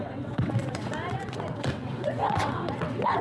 Soundscapes > Urban
Jovenes juegan al basket en cancha Bolivia
Young people chat and play football and basketball in a court at night in Santa Cruz de la Sierra, Bolivia.
de, Cruz, Basketball, South, Court, la, Santa, Sierra, Youngsters, football, field, Bolivia, America, recording